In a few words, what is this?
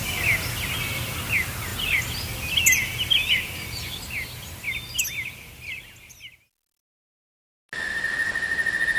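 birds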